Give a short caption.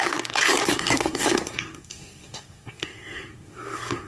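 Foil Pokémon TCG booster pack being torn open and crinkled by hand as the cards are pulled out.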